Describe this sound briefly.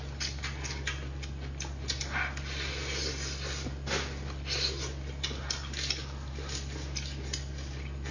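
Close-up eating of fatty braised pork ribs: wet chewing and lip smacks, with meat torn off the rib bones by plastic-gloved hands. It comes as an irregular run of short clicks and snaps over a steady low hum.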